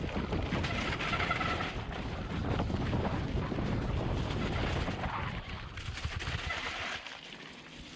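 Vitus Sommet NX mountain bike ridden over a wet, muddy trail: wind buffeting the microphone over the rumble and rattle of tyres and frame. The noise drops off about six and a half seconds in.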